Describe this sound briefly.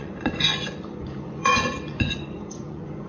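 Metal fork clinking and scraping against a ceramic plate while noodles are scooped up.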